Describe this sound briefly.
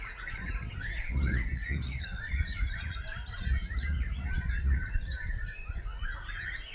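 Caged white-rumped shamas singing, a dense tangle of fast whistled phrases and chattering.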